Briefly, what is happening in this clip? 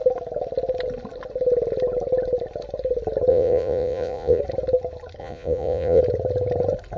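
Underwater sound picked up through a camera's waterproof housing while a diver swims with a speargun.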